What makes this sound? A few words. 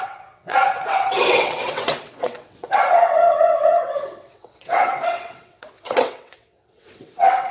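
dog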